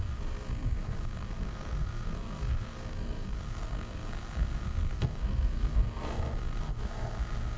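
Loud, irregular low rumbling and thumps of handling noise from a microphone jostled against people's clothing, over a steady electrical hum.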